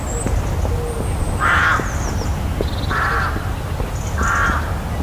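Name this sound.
crow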